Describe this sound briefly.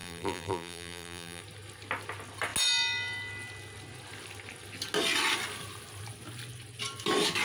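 A metal ladle stirring chickpea and potato curry in a large metal pot: a few light knocks.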